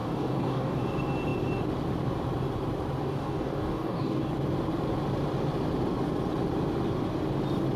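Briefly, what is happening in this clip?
Vehicle driving in traffic, heard inside the cabin: a steady engine hum and road noise. A few short, faint high tones sound now and then.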